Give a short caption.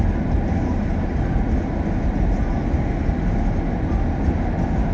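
Steady road noise heard inside a moving car's cabin: tyres on the pavement and the engine, low and even throughout.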